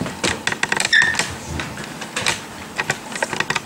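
Handling noise of a handheld microphone as it is passed from one person to another: a run of irregular clicks and light knocks.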